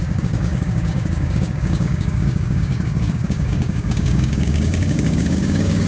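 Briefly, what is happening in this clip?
1967 Shelby Cobra's V8 engine idling loudly and unevenly, warming up after a cold start.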